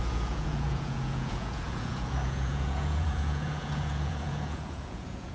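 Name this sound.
truck engine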